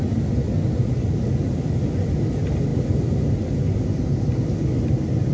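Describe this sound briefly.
Steady low rumble inside the cabin of a Boeing 737-800 in flight, heard from a window seat over the wing: the CFM56 engines and the airflow along the fuselage during the descent.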